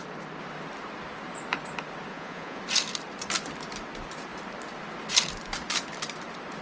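Steller's jay pecking and rummaging in a plastic tray of sunflower seeds: scattered sharp taps and short seed rattles, with clusters about three and five and a half seconds in, over a steady background hiss.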